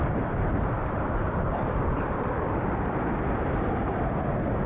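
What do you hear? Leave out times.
Steady rushing noise of sea surf and wind on the microphone.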